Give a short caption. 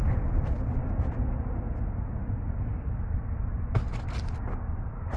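Rustling of a woven plastic sack with scattered clicks and knocks as pequi fruits are handled in it, over a steady low rumble.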